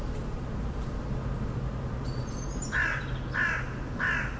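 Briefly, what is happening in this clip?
Outdoor bird ambience over a steady low rumble with a hum.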